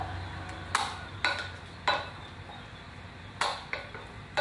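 Wooden spatula slapping a paste of minced chicken against a ceramic bowl, six sharp slaps at an uneven pace with a pause in the middle. The meat is being beaten to make it firm and springy.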